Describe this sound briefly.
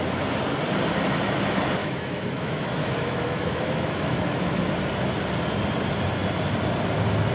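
Inside a BKM 32100D trolleybus under way: a steady rumble of tyres and road, with the electric traction drive whining.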